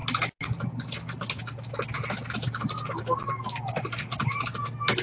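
Fast typing on a computer keyboard: a quick, faint run of key clicks.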